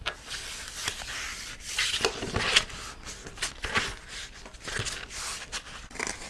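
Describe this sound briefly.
Card stock being folded and creased by hand against a ruler.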